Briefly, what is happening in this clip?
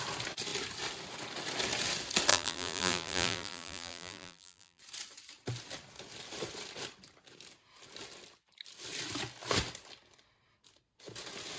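A grey plastic poly mailer bag being torn open and crinkled by hand, a steady crinkling with a few sharper snaps. Later a clear plastic bag is handled in short crinkling bursts with pauses between.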